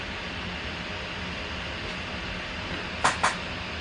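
Low steady room hum and hiss, then two quick sharp clicks in close succession near the end.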